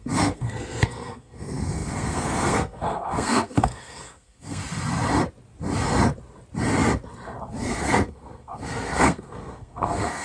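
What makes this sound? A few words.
blowing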